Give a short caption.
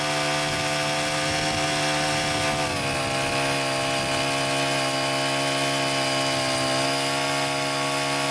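Honda GX35 four-stroke engine of a CY50 folding mini tiller running steadily.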